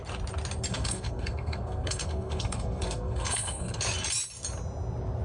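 Loose steel sockets and wrenches clinking and clattering against each other as they are sorted by hand, in quick irregular clicks, with two brighter ringing clinks a little past the middle.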